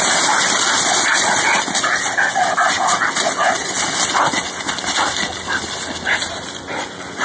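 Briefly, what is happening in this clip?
A puppy and another dog play-fighting on dry fallen leaves: irregular crackling and rustling of the leaves as they scuffle and paw about.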